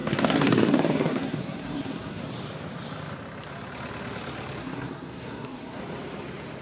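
A motor vehicle's engine passing close, loudest about half a second in, then fading to a steady engine hum.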